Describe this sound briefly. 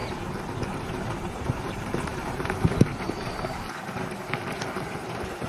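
Braising sauce simmering around small whole fish in a nonstick frying pan, bubbling and crackling steadily, with a few sharper knocks.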